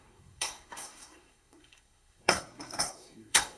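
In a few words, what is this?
percussion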